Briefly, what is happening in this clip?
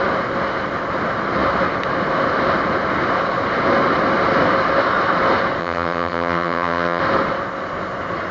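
Motorcycle cruising on a paved road: a steady rush of wind and road noise with the engine's even hum underneath.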